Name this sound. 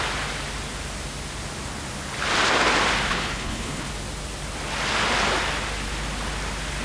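wind and surf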